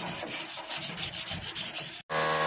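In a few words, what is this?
spray gun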